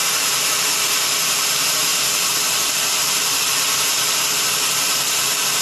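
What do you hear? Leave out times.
Vertical band sawmill running steadily, its band blade ripping lengthwise through a jackfruit wood beam with a constant hiss and hum of the blade and motor.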